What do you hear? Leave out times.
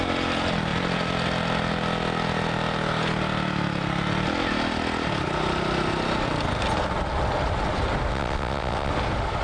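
Motorcycle engine running under way on a dirt track, its note climbing and dropping several times as the throttle opens and closes, over a steady rush of wind noise.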